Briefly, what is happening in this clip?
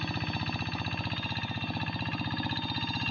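Single-cylinder diesel engine of a Kubota two-wheel hand tractor running steadily with a rapid, even firing beat, pulling a plow through the soil.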